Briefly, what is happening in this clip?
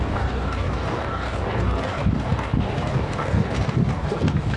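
Water welling up out of a hole in the top of a boulder fountain, bubbling and splashing steadily over the stone.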